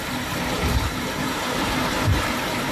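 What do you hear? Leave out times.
Gentle sea waves washing onto a sandy beach, a steady wash that swells and eases slowly.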